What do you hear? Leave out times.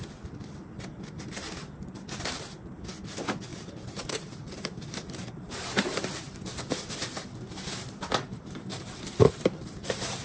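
Plastic cling wrap being pulled off the roll, torn on the box's cutting edge and crinkled as it is wrapped around a paint tray and roller. Faint, irregular rustling with scattered sharp crackles.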